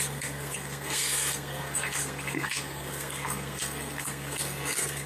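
Eating sounds from a pakhala meal: a scatter of short, sharp clicks and mouth smacks, with a brief hiss about a second in, over a steady low hum.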